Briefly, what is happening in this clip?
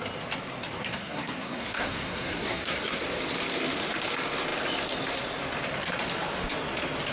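HO scale model trams running on the layout.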